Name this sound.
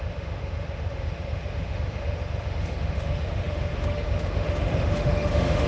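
diesel train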